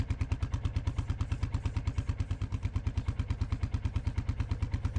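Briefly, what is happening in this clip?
Royal Enfield Classic 350's single-cylinder engine idling through a Hitchcocks free-flow stainless exhaust with its baffle fitted, a steady even beat of firing pulses, run to heat and cure fresh black paint on the pipe.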